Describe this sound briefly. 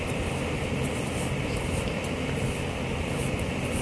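A steady low hum under an even rushing noise, like a room fan running, with a few faint light clicks.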